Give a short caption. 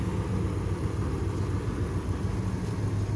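Engine of a GMC dually pickup truck running at idle, a steady low rumble.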